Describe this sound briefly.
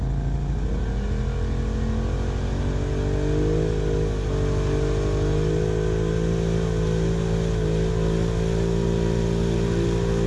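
ATV engine running under steady throttle.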